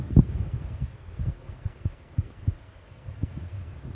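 Low knocks and bumps of the recording camera being handled and brushed against clothing, with the loudest knock about half a second in and several softer ones after.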